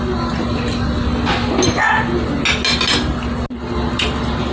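Brief, scattered clinks of spoons on plates and bowls and soft eating noises during a meal, over a faint steady hum.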